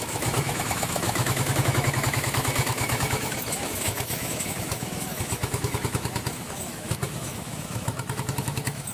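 Motorcycle engine running close by with a fast, even low putter, loudest a second or two in and then easing off a little.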